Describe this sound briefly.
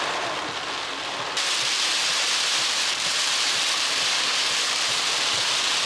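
Heavy rain beating on a car's windshield and roof, heard from inside the moving car as a dense, steady hiss.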